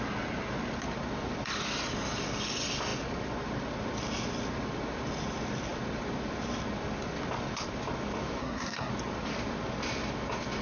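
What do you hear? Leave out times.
Small handling noises while laying masking tape on a plastic model ship's deck.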